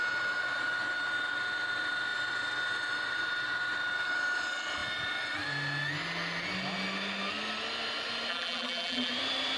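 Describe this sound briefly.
Powerbor PB100E FRV magnetic drill's 1700 W motor running with a steady whine while its annular cutter bores steel plate.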